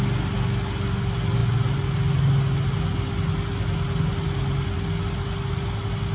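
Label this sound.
motor rumble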